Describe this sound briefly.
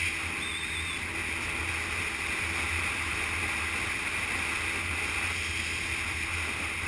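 Motorcycle riding at steady road speed: wind rushing over the handlebar-mounted camera, with the motorcycle's engine running steadily underneath.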